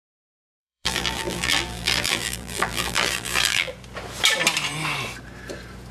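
After about a second of dead silence, a string of sharp clinks and knocks from parts and tools being handled under a vehicle, over a faint steady hum.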